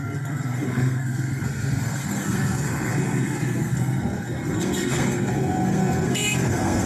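An engine running steadily with a low drone that grows slightly louder, and a couple of sharp metallic clinks past the middle.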